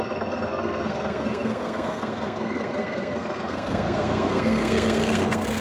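Small farm tractor's engine running, heard from the driver's seat, growing louder about three and a half seconds in as the tractor moves off.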